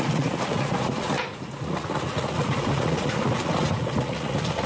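Live catfish thrashing in salt inside a plastic drum covered with a wooden board, kept on so they cannot jump out: a dense, irregular patter of splashing and knocking over a low rumble.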